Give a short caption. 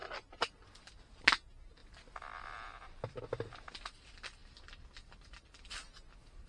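Hands handling small items: a few sharp clicks and taps.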